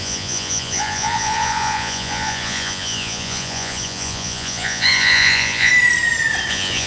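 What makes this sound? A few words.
rooster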